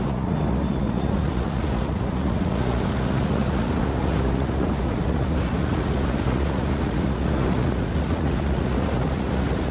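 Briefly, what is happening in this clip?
Wind buffeting the microphone of a car-mounted action camera at track speed, over a steady rumble of road and tyre noise.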